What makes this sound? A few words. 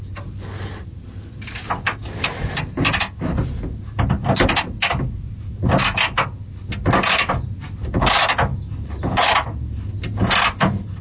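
ratchet wrench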